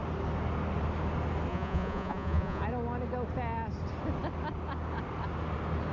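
Single-cylinder engine of a 2015 Honda Forza 300 scooter running at a steady cruise, with a steady low hum under wind and road noise on a helmet microphone. A few words are spoken about three seconds in.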